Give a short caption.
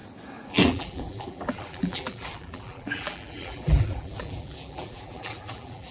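Hands fitting a cardboard cutout and a plastic centre plug onto a desk fan's grille: rubbing and many light clicks.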